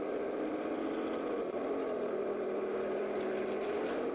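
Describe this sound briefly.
Heng Long Panther G RC tank's sound unit playing engine noise that rises and falls in pitch, with the electric motor whirring as the turret traverses.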